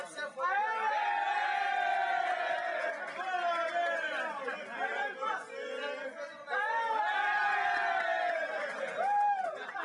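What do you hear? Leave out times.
A group of men chanting, shouting and cheering together, loud and unbroken, their voices overlapping.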